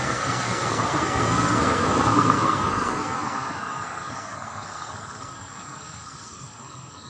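A minivan passes close by, its engine and tyre noise building to a peak about two and a half seconds in, then fading steadily as it drives away.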